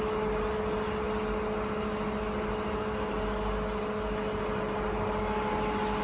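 Steady machine hum over a broad hiss, holding several constant tones; a higher tone joins about five seconds in.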